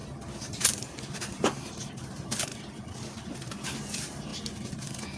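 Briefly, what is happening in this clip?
Wet sand-cement block crumbling under a gloved hand: faint gritty crunching with a few sharp clicks.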